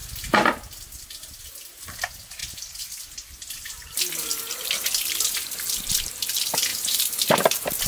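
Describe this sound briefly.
Water runs from an outdoor tap over raw cow feet as they are rubbed clean by hand.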